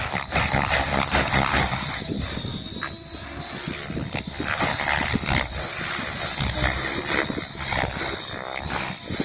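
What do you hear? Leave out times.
Align T-Rex 700E DFC electric RC helicopter flying aerobatics: its main rotor blades whooshing and chopping, with a steady high-pitched whine running throughout.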